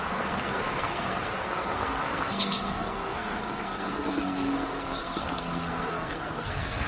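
Small songbirds giving short, high chirps, a scatter of quick calls starting a few seconds in, over a faint steady hiss.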